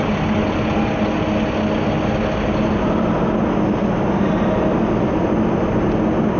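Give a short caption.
Military trucks' diesel engines running steadily as the vehicles drive off a cargo ship's ramp, over a constant low machinery hum.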